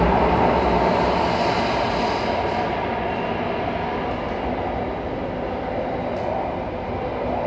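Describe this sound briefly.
Alstom Metropolis metro train heard from inside the carriage while running between stations in a tunnel.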